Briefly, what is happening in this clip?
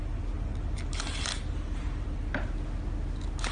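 Handheld power screwdriver driving tiny screws into aluminium card-holder plates.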